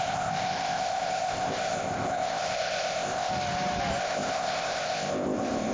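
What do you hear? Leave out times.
RC model aircraft's motor and propeller heard from its onboard camera, with heavy wind noise on the microphone.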